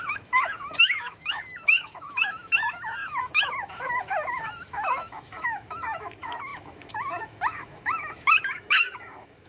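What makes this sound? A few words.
puppy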